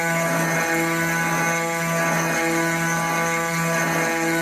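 PWNCNC 1.5 kW water-cooled spindle at 10,000 RPM driving a 1/8-inch two-flute carbide end mill through aluminum plate on a boring pass: a steady high-pitched machining whine with a harsh cutting tone that swells and fades about once a second. It sounds aggressive, yet the cut is coming out clean.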